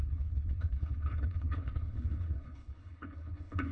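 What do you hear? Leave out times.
Wheeled racing outhouse rolling over street pavement: a steady low rumble with frequent rattles and knocks from the rig.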